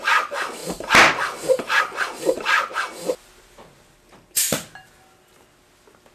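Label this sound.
bike pump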